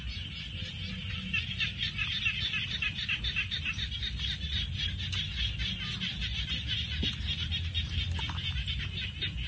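A dense night chorus of frogs in a rice paddy: many rapid, pulsing calls overlapping, growing fuller about one and a half seconds in, over a low steady rumble.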